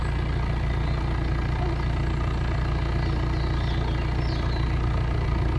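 Narrowboat's diesel engine running steadily at low revs while the boat cruises slowly, a constant low hum.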